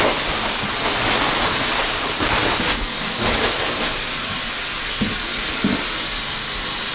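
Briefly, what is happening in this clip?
Bathroom sink faucet running steadily, water splashing into the basin, with a few sharp knocks of handling at the sink.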